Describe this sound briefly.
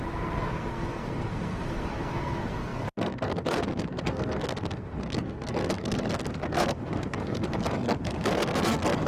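Outdoor field sound cut between several shots: wind rushing on the microphone and vehicle noise.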